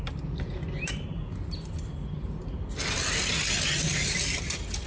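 A few sharp clicks and taps, then about three seconds in a sudden rattling rush of die-cast toy cars rolling down orange plastic Hot Wheels track, lasting about two seconds, after the cars are released from a ruler start gate.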